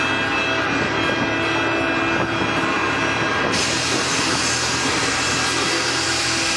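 Ship horns sounding at a ship launch over a steady, dense roar of launch noise; the horn tones fade within the first second, and the noise turns hissier about four seconds in.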